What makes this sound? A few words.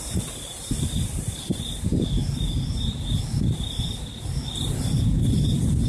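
thunder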